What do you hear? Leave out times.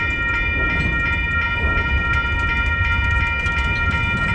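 Freight train's boxcars rolling through a grade crossing, the wheels rumbling low on the rails, while the crossing bell rings steadily over it.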